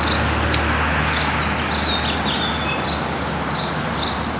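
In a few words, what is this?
bird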